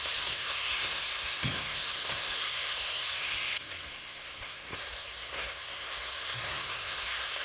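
Beef chuck pieces sizzling steadily as they sear in hot vegetable oil in a Dutch oven, with a few light knocks of the tongs turning them. The sizzle drops briefly a little under four seconds in, then comes back.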